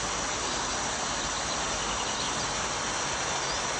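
Steady outdoor background noise, an even hiss without distinct events.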